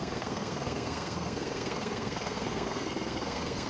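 Helicopter landing close by: loud, steady rotor and turbine noise with a fast, even chop from the blades.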